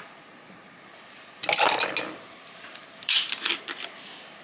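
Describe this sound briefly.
Kitchen handling sounds at a counter.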